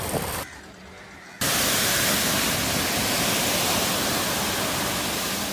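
Traffic noise at first, then a sudden drop to quiet. From about one and a half seconds in, a steady rush of surf breaking on a sandy beach, with a faint low hum from a small fishing boat's motor under it.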